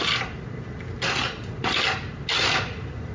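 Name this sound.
scraping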